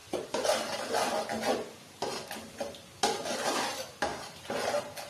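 A slotted metal spoon scraping and stirring a wet masala of tomatoes and spices in oil around a metal cooking pot, in repeated strokes about a second apart.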